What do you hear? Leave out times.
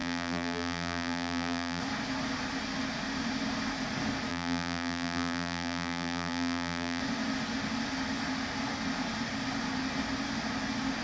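Kettle heating water: a steady hiss with a low hum, unchanging in level.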